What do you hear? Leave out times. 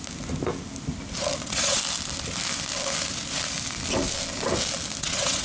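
Chopped onion and a barley and split-pea grain mix sizzling in oil in a stainless steel pan, stirred and scraped with a spatula.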